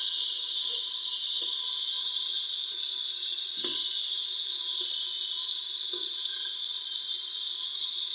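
Steady hiss of a lit gas stove burner under a covered aluminium pan on a tawa, with a few light knocks as the pan is handled, once near the start and twice more about halfway through.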